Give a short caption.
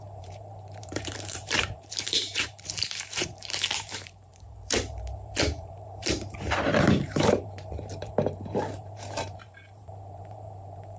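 Glossy slime being stretched, pulled apart and squeezed by hand, giving sharp pops and clicks in irregular clusters as it tears and its air pockets break, over a faint steady hum.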